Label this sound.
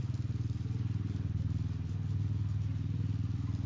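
engine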